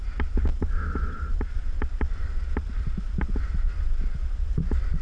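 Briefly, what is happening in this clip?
Mountain bike rattling over a rough dirt trail, with irregular sharp clicks and knocks from the bike jolting over bumps. A steady low rumble of wind on the camera microphone runs underneath.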